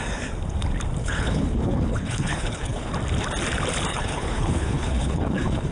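Seawater sloshing and splashing around a head-mounted camera held at the surface of choppy surf, with heavy low buffeting on the microphone and irregular splashes throughout.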